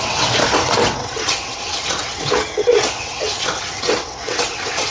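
Plastic Hot Wheels loop track clicking and clattering as a toy car is handled and sent rolling along it, a run of irregular small knocks.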